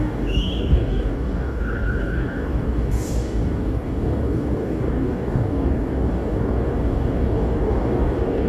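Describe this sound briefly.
An R46 subway train slows to a stop at the platform.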